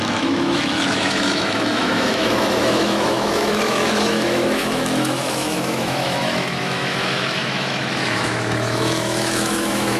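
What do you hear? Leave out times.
A pack of pickup race trucks running at racing speed, several engines together in a loud, steady drone that swells a little as the trucks pass.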